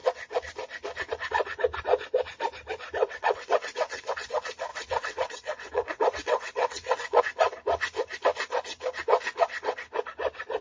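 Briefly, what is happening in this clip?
The edge of a painted wooden guitar body being shaped by hand with rapid back-and-forth rasping strokes, wearing the paint off and rounding the square edge.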